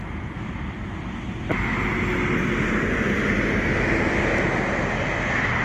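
Steady outdoor rush of wind and highway traffic with a faint hum under it, stepping up louder about one and a half seconds in.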